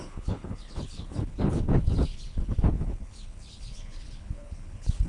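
Small songbirds chirping in short, repeated high notes, several at once. Louder low rushing noises come and go three times in the first half.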